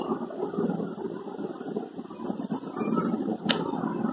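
Pen drawing on paper against a ruler: quick, closely repeated scratchy strokes, with one sharp click about three and a half seconds in.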